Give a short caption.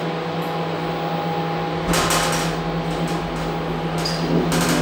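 Passenger lift car travelling, with a steady hum of the lift's drive and car.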